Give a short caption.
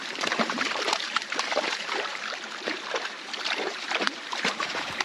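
A hooked westslope cutthroat trout splashing and thrashing at the pond surface.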